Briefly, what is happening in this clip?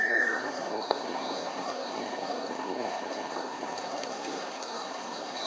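Grey-headed fish eagle calling.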